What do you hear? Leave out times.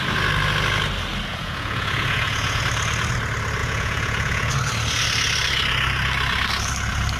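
Mahindra 475 DI tractor's diesel engine working under heavy load as it pulls a loaded sugarcane trolley through rain-soaked mud.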